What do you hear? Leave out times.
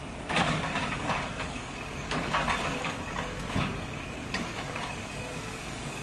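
Garbage truck running while its front loading arm lifts a wheelie bin up over the cab to empty it into the hopper, with a steady engine sound and repeated clattering knocks.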